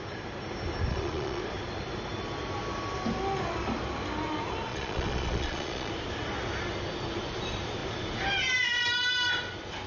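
A baby's high-pitched vocal squeal, about a second long, near the end, over a low room background.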